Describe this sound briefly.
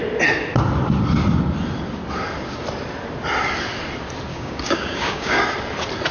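A man lets out a strained grunt.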